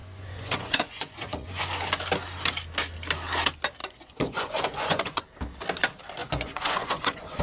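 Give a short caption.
Rummaging through tools and clutter on a workbench: irregular clatter, knocks and scrapes of objects being moved and set down.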